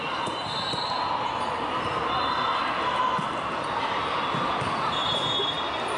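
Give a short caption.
Busy indoor volleyball hall din: a steady wash of many voices, with scattered thuds of balls being hit and bounced and brief high squeaks.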